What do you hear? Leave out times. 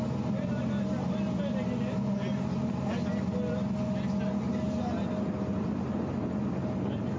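Steady low rumble of a ship under way, with a constant hum above it.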